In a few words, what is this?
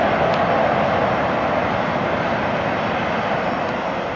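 jet airliner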